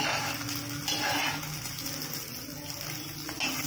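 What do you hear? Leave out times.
Steel spatula scraping and tapping on an iron dosa griddle while folding a thin egg kalakki, over a faint sizzle.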